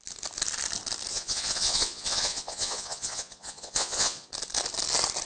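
Clear plastic wrapper crinkling and tearing as it is peeled off a trading card, a dense crackle of small sharp crinkles starting a moment in.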